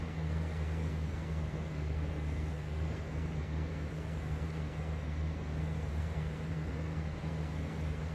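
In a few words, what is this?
ski ergometer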